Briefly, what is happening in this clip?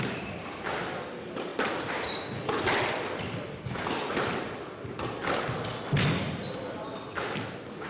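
Squash rally.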